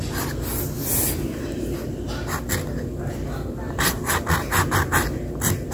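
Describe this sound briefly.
Black Sharpie marker tip scratching across painted canvas in short clusters of quick strokes, faint, with pauses between them, over a low steady room hum.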